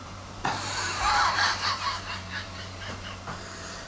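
A man laughing breathily, starting suddenly a little over half a second in and trailing off over about two seconds, over a steady low hum and hiss.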